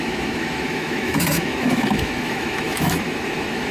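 Small hard plastic and metal clicks and clinks as the speedometer needle is pulled off its gauge motor on the instrument-cluster board and parts are handled on the bench. They come in three short clatters, about one and a half seconds in, at two seconds and at three seconds, over a steady fan hum.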